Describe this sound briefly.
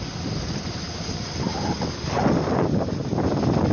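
Wind rushing on the microphone over the road noise of a vehicle driving slowly on a wet dirt road.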